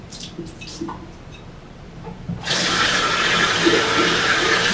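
A few light clinks as a jar is handled. About two and a half seconds in, a sink tap is turned on and water runs steadily.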